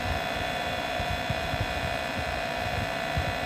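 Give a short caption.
Atlas Copco multi-claw dry vacuum pump and its electric motor being run up on a variable-speed drive.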